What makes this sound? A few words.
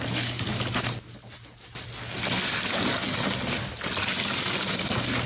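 sponge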